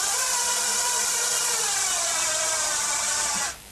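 Power drill driving a screw up into a wooden fence, its motor running steadily and slowing a little in pitch in the second half as the screw goes in, then stopping just before the end.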